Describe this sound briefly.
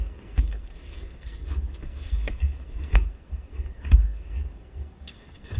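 A few scattered knocks and footsteps on ice.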